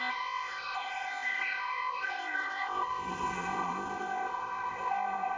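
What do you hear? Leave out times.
German fire engines' two-tone sirens (Martinshorn) on an emergency run.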